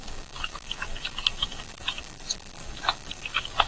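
Typing on a computer keyboard: a quick run of faint, irregular keystrokes.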